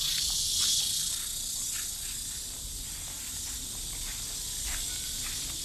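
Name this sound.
cicada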